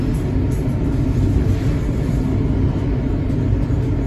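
Nippon Elevator rope-traction passenger car travelling down, heard from inside the car as a steady low rumble.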